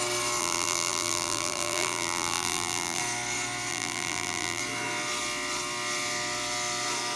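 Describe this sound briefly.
Corded Wahl electric hair clippers running with a steady buzz while they cut off long sideburn hair.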